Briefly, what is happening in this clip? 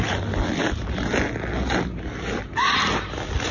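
Footsteps crunching in packed snow at a walking pace.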